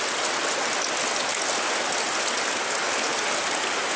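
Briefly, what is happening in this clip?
Fast river current churning through a narrow rock channel: a steady rushing hiss of whitewater.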